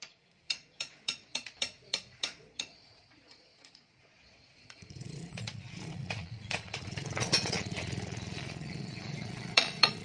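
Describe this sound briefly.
Sharp metallic taps and clinks of hand tools on a Honda Tiger's aluminium crankcase as it is worked apart during teardown.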